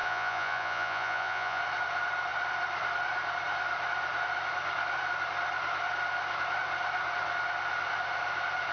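A motor running steadily at constant speed, with a steady high whine that never changes in pitch or level.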